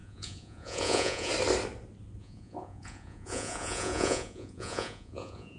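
A person slurping rice noodles and broth from a spoon: two long slurps of about a second each, then a short clink near the end.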